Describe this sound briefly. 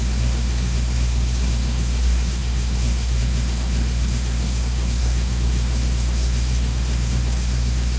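Steady low hum with an even hiss, unchanging throughout, with no speech.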